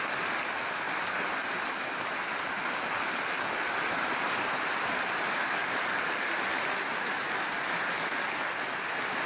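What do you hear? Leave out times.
A large football stadium crowd applauding steadily, a dense, even wash of clapping with no break.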